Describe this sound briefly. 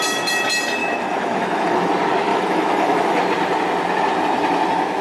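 Heritage streetcar passing close by.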